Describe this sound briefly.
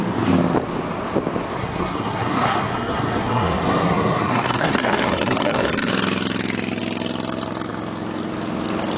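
Steady road, tyre and engine noise heard from inside a moving vehicle's cabin.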